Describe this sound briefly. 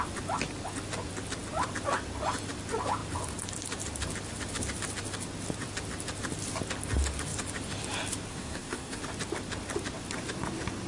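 A guinea pig chewing and nosing through hay: rapid crisp crunching and rustling clicks.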